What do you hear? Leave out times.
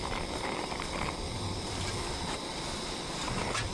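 Onions and tomato frying with a steady sizzling hiss in a small iron frying pan on a camping gas stove, while a wooden spatula stirs and knocks against the pan a few times.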